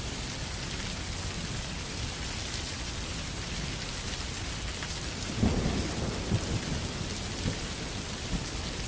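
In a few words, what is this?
thunderstorm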